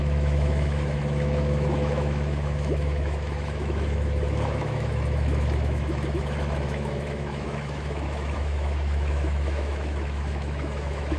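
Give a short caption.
Shallow river water flowing and rippling in a steady wash.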